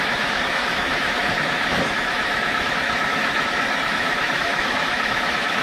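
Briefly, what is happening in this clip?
Band sawmill machinery running steadily without cutting: an even hum with a high whine on top.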